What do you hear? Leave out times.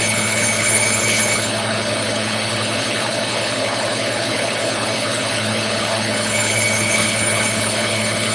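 Surface grinder running steadily, its wheel taking the last few thousandths off a block on the magnetic chuck as the table traverses back and forth.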